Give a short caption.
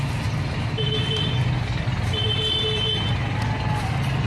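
A steady low motor hum.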